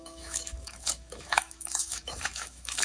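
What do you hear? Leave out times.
Soft, sticky bread dough being squeezed and kneaded by hand in a glass bowl, with butter being worked in.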